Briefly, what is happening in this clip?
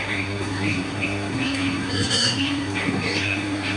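Alexandrine parakeets chirping.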